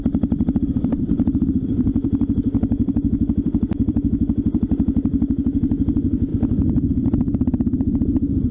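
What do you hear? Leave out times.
Motorcycle engine running steadily at low speed with a fast, even pulse of firing beats.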